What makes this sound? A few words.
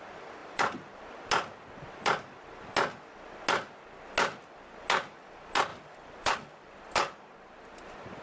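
mallet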